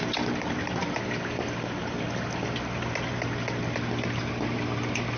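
Irregular light clicks and taps from an Indian ringneck parakeet moving as it dances, denser in the first second, over a low steady hum.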